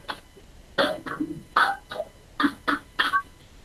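Chalk writing on a blackboard: about a dozen short scratching strokes and taps in an irregular rhythm as a formula is written.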